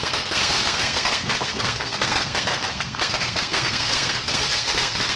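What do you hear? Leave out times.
A long string of firecrackers going off in a dense, continuous rapid crackle of bangs.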